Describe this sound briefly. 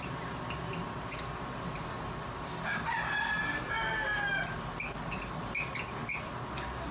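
A marker writing on a laminated chart.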